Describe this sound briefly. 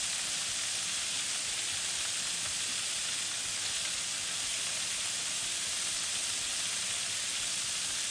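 Chopped vegetables searing in hot oil in a sauté pan: a loud, steady sizzle.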